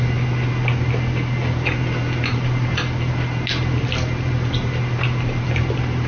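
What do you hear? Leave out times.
Close-up chewing of crispy lemon pepper fries dipped in sauce.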